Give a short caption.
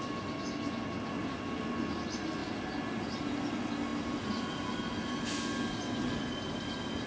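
Queensland Rail electric suburban train running into a station and slowing: a steady rumble with motor whine in several tones that fall slowly as it brakes.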